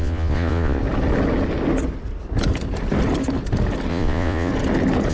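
Mountain bike riding down a rough trail: steady wind rush on the microphone, with tyres and frame rattling and clicking over the ground. A brief lull a little past two seconds in ends in a sharp knock.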